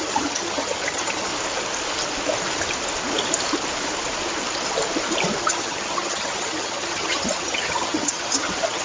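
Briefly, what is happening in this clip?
Steady rain: an even hiss with many small drops tapping, and a few louder drops now and then.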